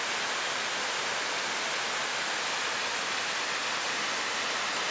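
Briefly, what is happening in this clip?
Waterfall with a heavy flow pouring over a rock ledge and cascading down into a pool.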